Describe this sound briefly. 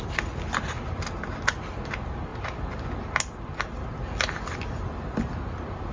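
Light clicks and taps of metal tweezers picking at a paper sticker sheet.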